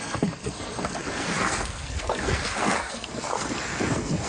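Many paddles stroking and splashing through the water alongside a large wooden canoe, with uneven swells of water noise and some wind on the microphone.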